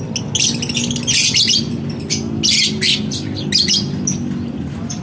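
Caged lovebirds chirping and shrieking: a flurry of sharp, high, rapid calls that is loudest in the middle, over a steady low hum.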